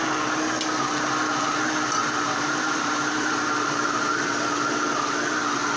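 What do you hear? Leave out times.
Countertop blender running steadily, its motor beating a liquid batter of milk, oil, eggs and wheat flour.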